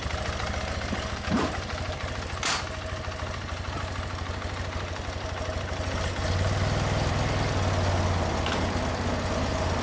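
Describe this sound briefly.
BMW R100CS air-cooled flat-twin boxer engine idling steadily.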